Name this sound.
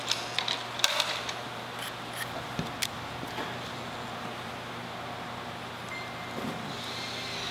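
hand tools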